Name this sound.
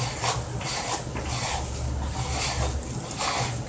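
hair rubbing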